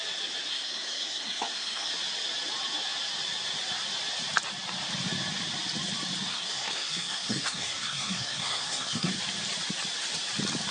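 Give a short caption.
Outdoor ambience with a steady, high, even buzz.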